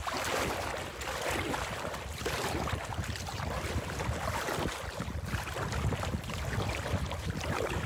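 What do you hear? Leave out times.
Wind buffeting the microphone in a steady low rumble, with repeated splashes and sloshing of choppy lake water against a kayak's hull.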